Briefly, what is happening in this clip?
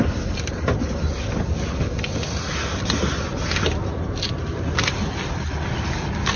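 Hand scrubbing and wiping a plastic headlight lens.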